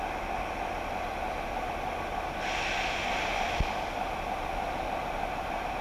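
Diesel locomotive engine idling steadily. A burst of air hiss starts about two and a half seconds in and lasts over a second.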